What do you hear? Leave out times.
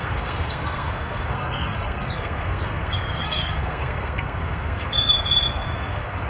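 Several wild birds calling.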